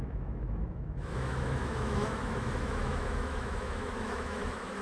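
A low rumble, then about a second in a dense buzzing of many honeybees on the comb starts suddenly and holds steady over the rumble.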